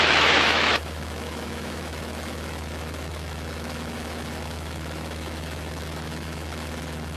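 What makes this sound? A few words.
airplane engine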